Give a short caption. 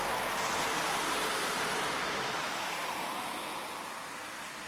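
Road traffic passing on a two-lane highway.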